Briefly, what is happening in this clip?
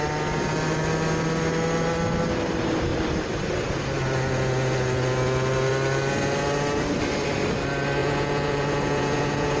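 Kid Kart's small two-stroke engine racing at full throttle, its pitch climbing on the straights and dropping when the driver lifts for corners, several times over.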